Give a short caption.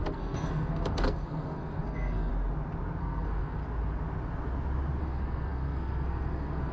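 An engine running steadily under load while pulling the boat and trailer up the ramp.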